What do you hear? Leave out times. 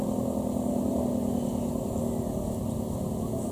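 Federal Signal Model 5T storm siren winding down: its tone slides slowly lower in pitch and fades as the chopper coasts toward a stop.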